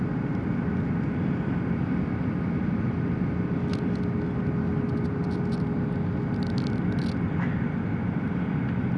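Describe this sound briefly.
Jet airliner cabin noise in flight: a steady, loud rumble with an engine hum.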